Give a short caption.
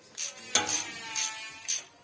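Hand ratchet wrench working a bolt on the transmission, giving irregular metallic ratchet clicks and clinks of the socket and extension.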